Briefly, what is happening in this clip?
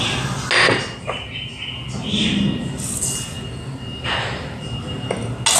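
Chopsticks stirring chicken pieces and seasonings in a metal pot, clinking and knocking against the pot's sides at irregular intervals.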